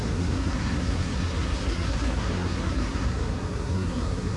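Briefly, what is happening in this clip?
Steady city road-traffic rumble.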